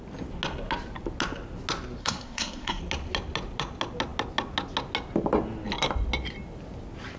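Small metal hand tool tapping and clicking against a piston from the Honda RA100E V10: about twenty sharp metal-on-metal taps that speed up from about two to about five a second, then a brief clatter of parts with some ringing.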